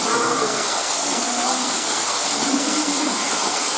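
Indoor artificial waterfall: thin streams of water splashing steadily onto rocks and into a pool, with a few brief voices over it.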